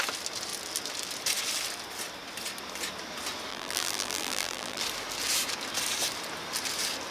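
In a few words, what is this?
food preparation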